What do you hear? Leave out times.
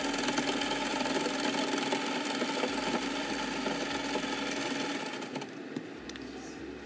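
Electric ice shaver running and shaving ice into a bowl: a steady motor hum under dense shaving noise, in two runs.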